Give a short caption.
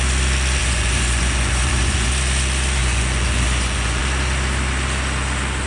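Fairground ambience: a steady, loud low engine hum, with people's voices mixed in.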